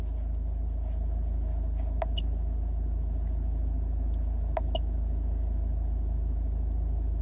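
Ford Mondeo's 2.0 litre turbo diesel engine idling steadily, a low even hum heard from inside the car, with two short clicks about two and a half seconds apart.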